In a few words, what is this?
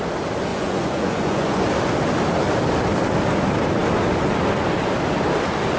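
rushing noise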